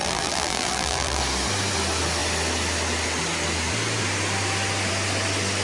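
Waterfall spilling over rock ledges, a steady even rush of falling water.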